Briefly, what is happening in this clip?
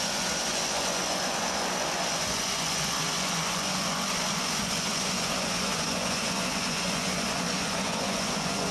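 Two turboprop engines and propellers of a de Havilland Canada DHC-6 Twin Otter floatplane running as it taxis on the water, with a steady high turbine whine.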